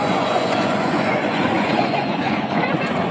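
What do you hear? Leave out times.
Hard plastic wheels of a child's battery-powered ride-on toy Jeep rolling over asphalt, a steady rumble, with children's voices under it.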